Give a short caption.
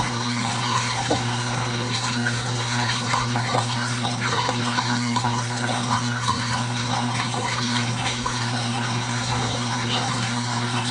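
Aquarium water trickling and bubbling steadily, with many small crackles and drips, over a steady low hum.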